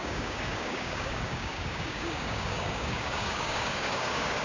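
Low surf breaking and washing up a sandy beach, with wind buffeting the microphone. The wash swells louder about three and a half seconds in.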